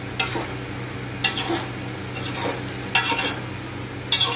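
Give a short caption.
Metal spoon scraping and clinking against the side of an aluminium cooking pot as cooked rice pulao is stirred, in scattered sharp clicks, over a steady low hum.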